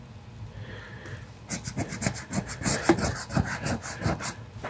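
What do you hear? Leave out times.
A coin faintly scraping the coating off a scratch-off lottery ticket, in quick back-and-forth strokes.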